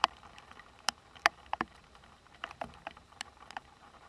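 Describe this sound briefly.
Scattered raindrops tapping on a hard surface close to the microphone.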